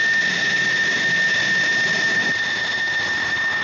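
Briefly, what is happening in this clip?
F-16 fighter jets' afterburning turbofan engines: a steady high-pitched whine, joined by the swelling roar of afterburner takeoffs, with abrupt jumps in the sound a few times.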